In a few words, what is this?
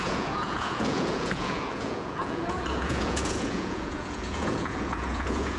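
bowling ball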